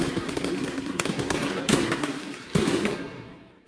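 Consumer firework batteries going off: a run of sharp bangs, about eight, over continuous crackling, the last one just before the end.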